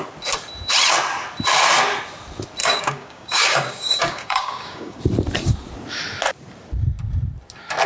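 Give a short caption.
Cordless drill/driver running in several short whining bursts, driving bolts that mount a steel electrical box to the lathe frame, with knocks and clanks of the metal box and hardware being handled in between.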